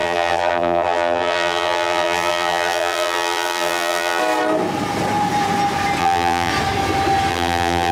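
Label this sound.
freight train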